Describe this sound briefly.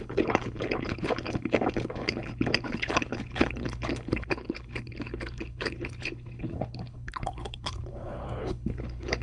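Close-miked ASMR eating sounds: wet, clicky chewing of wide flat noodles and meat in thick spicy sauce, going on in irregular runs with short pauses.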